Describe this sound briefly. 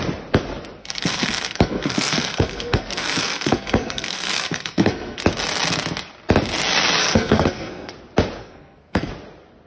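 Fireworks going off: a rapid run of sharp bangs with crackling between them as the shells burst.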